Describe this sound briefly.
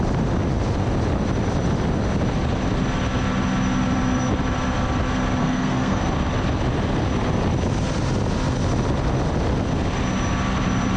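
Mini jet boat's supercharged Rotax engine running steadily at speed under a constant rushing noise.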